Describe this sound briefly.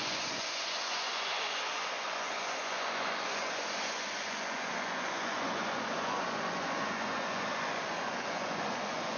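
A 7,500 lb modified pulling tractor runs at full power for a pull down the track.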